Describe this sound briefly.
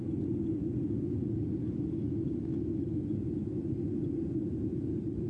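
Jet airliner cabin noise during takeoff and initial climb: engines and rushing air heard from inside, a steady deep noise with no breaks.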